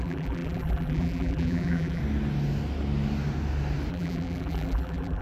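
Road traffic passing on a city street, under a steady low engine drone.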